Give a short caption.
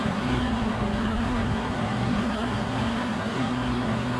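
A drone's electric motors and propellers whining steadily, heard through its onboard camera, with wind rumble on the microphone.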